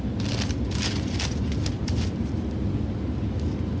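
Tint brush strokes spreading lightener over hair laid on aluminium foil, with soft foil crinkles: a series of short, irregular scratchy strokes, most of them in the first two seconds, over a steady low hum.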